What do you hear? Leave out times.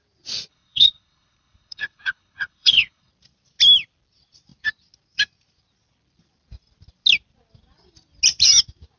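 Oriental magpie-robin singing in short separate phrases of whistles and chirps.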